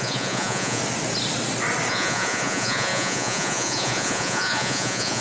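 Dogs barking now and then in short, separate bursts over steady background noise.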